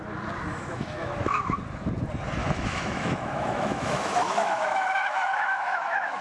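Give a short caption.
Tyres of an Audi e-tron GT skidding as the electric car drifts, with no engine note heard.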